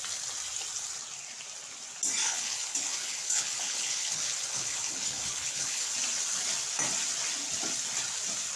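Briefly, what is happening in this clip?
Potato pieces sizzling steadily in hot mustard oil in a kadhai, stirred with a spatula that clinks and scrapes against the pan a few times.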